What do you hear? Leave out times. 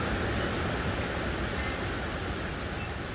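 Summer storm.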